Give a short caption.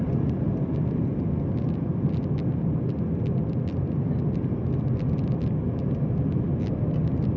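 Jet airliner's engines at take-off thrust, heard from inside the cabin during the take-off roll and lift-off.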